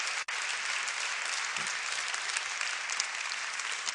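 Audience applauding, many hands clapping steadily; the sound cuts out for an instant about half a second in.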